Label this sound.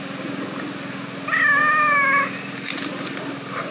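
cat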